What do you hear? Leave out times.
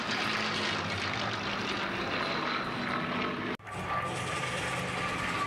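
Piston-engined warbirds, Spitfires and Hispano Buchons with V12 engines, droning steadily.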